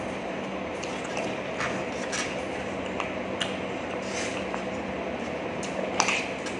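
Metal spoon scraping and clicking against a foam takeaway box while scooping rice, in scattered small scrapes and clicks, with a sharper click about five and a half seconds in. A steady faint hum runs underneath.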